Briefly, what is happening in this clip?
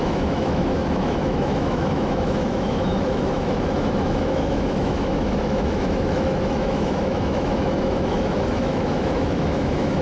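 Metro train heard from inside the car, running steadily at speed: a constant loud rumble of wheels on the rails with a steady hum.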